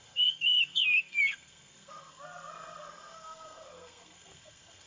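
Oriental magpie robin singing a short phrase of four loud, clear whistled notes that slide up and down, starting about half a second in. Then, fainter and lower, a rooster crows in the background for about two seconds, its note falling at the end.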